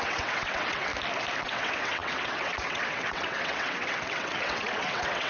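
Audience applauding: many hands clapping steadily in a hall.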